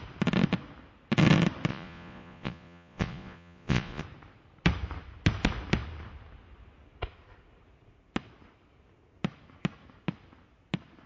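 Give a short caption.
Aerial firework shells bursting.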